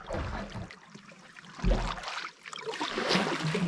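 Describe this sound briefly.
Canoe being paddled on calm water: faint, irregular paddle strokes with water dripping and lapping along the hull, broken by a few short low thumps.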